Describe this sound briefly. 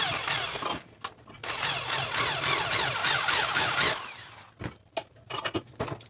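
Angle grinder with a cutting disc cutting into a steel air-rifle barrel clamped in a vise.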